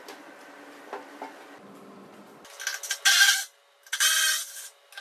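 Handling noise against a plastic wheel-well fender: two bursts of rubbing and scraping, about three and four seconds in, as a hand and a work light brush the plastic, with a sharp click near the end.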